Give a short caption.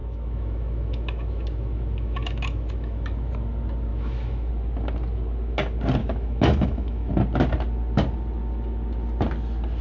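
Handling noise.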